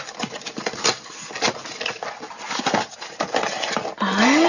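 Hands handling a cardboard toy box, with rustling, tapping and clicks as the plastic toy race car is worked out of its packaging. A short rising tone sounds near the end.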